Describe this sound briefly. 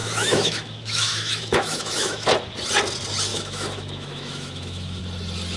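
Large electric RC monster truck running on dirt: a motor whine that shifts in pitch and tyres scrabbling on dirt.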